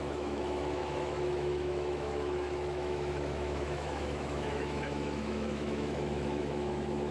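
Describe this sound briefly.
Piston engine and propeller of a single-engine light aircraft running with a steady, even drone, heard from inside the cabin in flight.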